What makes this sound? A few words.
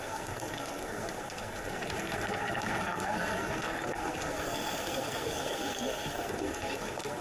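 scuba regulator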